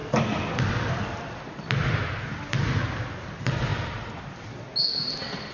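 Basketball bouncing on a gym floor: about five heavy bounces, a second or so apart, each echoing through the hall. A short high squeak comes near the end.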